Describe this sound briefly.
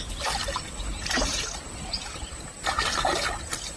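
Birds chirping on and off over a steady low outdoor background.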